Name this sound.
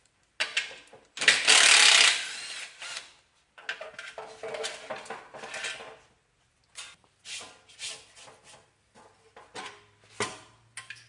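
impact driver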